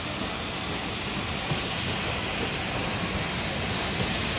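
Steam locomotive drifting slowly towards the platform with a steady hiss of steam, growing gradually louder as it nears.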